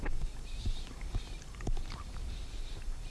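Soft, scattered clicks and small mouth and handling noises picked up close by headset microphones as gummy sweets are picked up, with a couple of sharper ticks.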